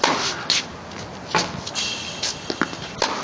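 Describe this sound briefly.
Tennis racket hitting balls in a practice rally.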